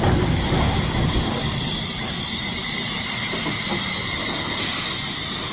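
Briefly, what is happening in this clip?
Small steam tank locomotive running slowly into the platform with steam hissing from its open cylinder drain cocks, over a low rumble of wheels on the rails.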